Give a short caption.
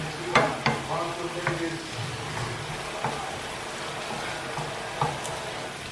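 Sliced mushrooms and red onions sizzling in a nonstick frying pan, stirred with a wooden spatula that knocks and scrapes against the pan now and then.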